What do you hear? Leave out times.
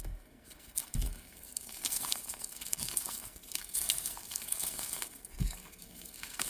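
Dyed gym chalk blocks and powder crushed and crumbled by hand, sped up: continuous dry crunching and crackling.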